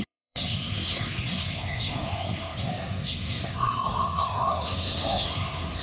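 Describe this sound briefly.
Several birds chirping and calling without a break.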